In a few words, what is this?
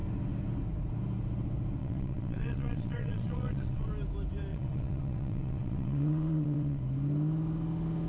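car engine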